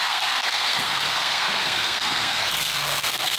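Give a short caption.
Rainwater running in a shallow, fast stream over the brick floor of an underground drainage tunnel, a steady rushing of water.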